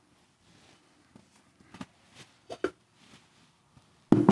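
Light knocks and bumps of plaster slip-casting molds and soft clay pots being handled and set down on a wooden work table: a few single taps, then a louder short cluster of bumps near the end.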